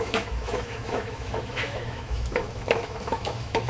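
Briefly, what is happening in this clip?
Wooden spoon knocking and scraping against a metal pot while stirring coconut milk cooking down into latik.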